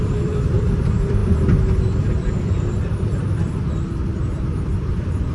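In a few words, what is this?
bus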